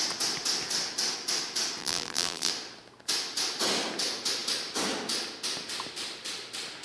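Airsoft gun firing a fast, steady string of sharp cracks, about six or seven a second, with a brief pause about two and a half seconds in.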